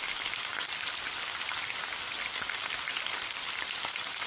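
Steady hiss with many scattered small crackles and pops.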